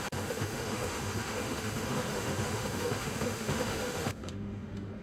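Cordless rechargeable electric coffee grinder running steadily as it grinds beans, its motor stopping about four seconds in.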